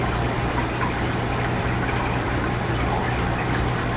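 Steady background hiss with a low constant hum from an open microphone.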